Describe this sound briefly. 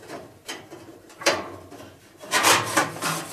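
Steel bandsaw blade being handled on the idle saw of a 1960s Boice-Crane 14-inch bandsaw, scraping and rattling against the saw's wheel and frame in several irregular bursts.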